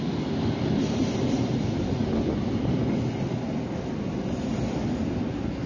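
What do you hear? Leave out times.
Passenger train rolling through at speed: a steady rumble of wheels over the rails, with high-pitched wheel squeals coming and going through the later part.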